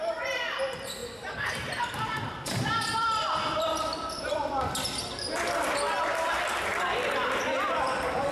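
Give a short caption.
Basketball being dribbled and bounced on a hardwood gym floor, with voices calling out and echoing through the large hall.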